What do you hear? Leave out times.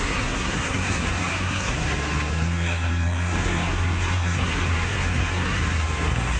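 Road traffic at a city crossing, with cars passing.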